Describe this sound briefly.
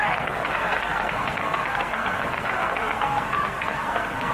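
The Wheel of Fortune prize wheel spinning, its pointer flapper clicking rapidly against the pegs around the rim, with studio audience voices calling out over it.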